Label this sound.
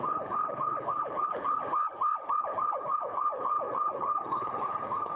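siren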